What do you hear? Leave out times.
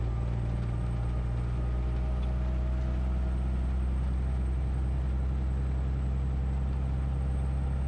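Detroit Diesel 12.7 engine of a Freightliner Classic XL semi truck running steadily.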